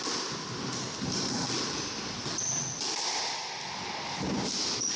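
Squash rally: sharp knocks of racket and ball against the court walls, roughly a second apart, with short high squeaks of shoes on the wooden court floor.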